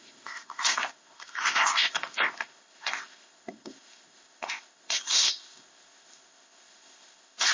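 Metal kitchen tongs clicking and scraping against a foil tray and a plate as food is picked up and set down: a scatter of short clicks and scrapes, then a longer scrape near the end.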